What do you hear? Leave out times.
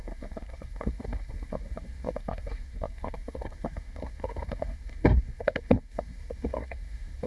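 Underwater recording in sea water as a fishing lure is retrieved past the camera: a steady low rumble of water moving over the housing.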